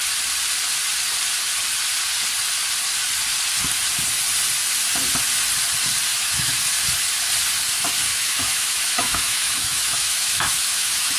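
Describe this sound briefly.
Diced potatoes, carrots and root vegetables sizzling steadily as they fry in a roasting pan.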